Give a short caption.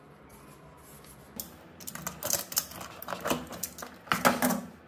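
Hands handling small hard plastic gadgets, a black case and a power bank: scattered clicks and taps.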